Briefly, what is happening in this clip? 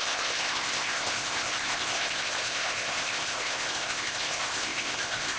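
Steady rushing of running water, like a stream.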